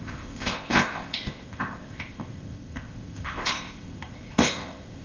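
A few scattered sharp clicks and knocks of a mountain bike's parts being handled at its front end, over a faint steady hum.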